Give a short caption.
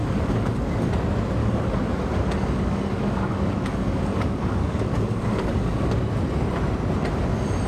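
Subway train of R32 and R42 cars rolling over an elevated steel structure.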